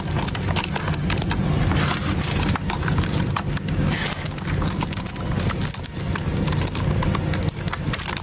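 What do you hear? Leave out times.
Hercules beetle and Palawan giant stag beetle grappling on a bark-covered log: a dense, irregular run of small clicks, taps and scrapes from their clawed feet and hard shells on the wood, over a steady low rumble.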